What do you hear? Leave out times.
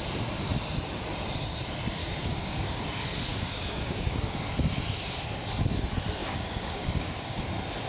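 LNER Peppercorn A1 Pacific steam locomotive Tornado working hard up a steep bank at a crawl. Its three-cylinder exhaust, heard from a carriage window several coaches back, is a steady, dense rush of sound with no let-up.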